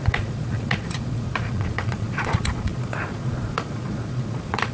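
Screwdriver turning out a small screw in a laptop's plastic underside, giving sharp, irregular clicks about every half second to a second, with some faint scraping in between.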